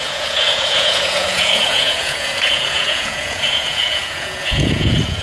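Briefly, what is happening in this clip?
FenFa toy steam train running on plastic track.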